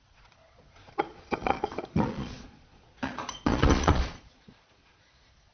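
Metal scooter parts being handled and set down: two spells of clattering knocks and clinks, some with a short metallic ring.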